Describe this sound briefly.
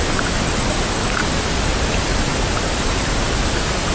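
Crickets singing at night: a steady, high-pitched, finely pulsing chirr that runs without a break. A few faint small ticks show over it.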